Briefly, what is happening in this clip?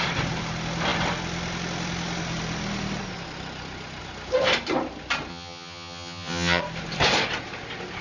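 A 1990 JCB 3CX backhoe loader's four-cylinder diesel engine running.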